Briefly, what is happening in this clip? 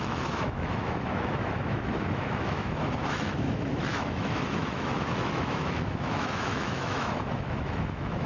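Airflow rushing over the onboard camera's microphone of a Sky Surfer RC glider in an unpowered glide.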